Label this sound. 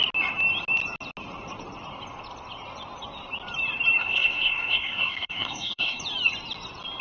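eaglet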